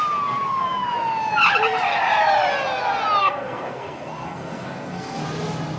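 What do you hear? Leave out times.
Police car sirens, several overlapping: long wails that rise and fall slowly.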